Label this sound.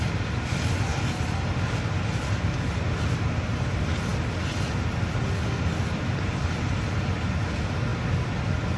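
spatula stirring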